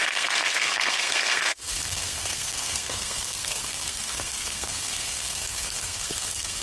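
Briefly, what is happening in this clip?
Food frying in hot oil in a wok, a dense crackling sizzle.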